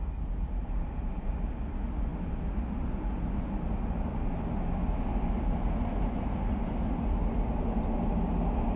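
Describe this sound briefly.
A train passing through the station on the next track, heard from inside a stopped commuter train.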